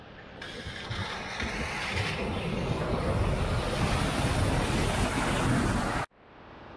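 A heavy tanker lorry ploughing through a flooded ford: water splashing and rushing off its wheels over the rumble of its diesel engine. The sound builds as it comes closer and is loudest just before it cuts off suddenly near the end, giving way to a quieter hiss of wet tyres on the road.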